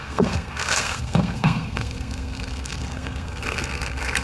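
A few sharp knocks and some plastic crinkling as a plastic mixing bucket and plastic sheeting are handled, the loudest knock about half a second in. A faint steady hum starts about two seconds in.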